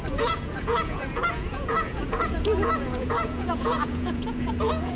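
Canada geese honking over and over, about two honks a second. A steady low hum comes in about halfway through.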